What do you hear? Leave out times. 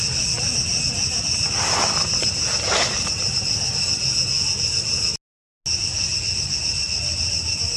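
A steady, high-pitched chorus of insects droning without a break.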